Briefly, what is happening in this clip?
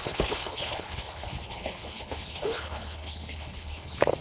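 Bacon strips sizzling in a frying pan.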